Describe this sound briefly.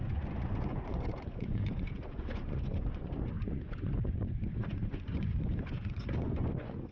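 Mountain bike riding down a rough, rocky dirt trail: wind buffeting the microphone over a steady rumble of tyres on loose stones, with frequent rattles and knocks as the bike goes over rocks and bumps.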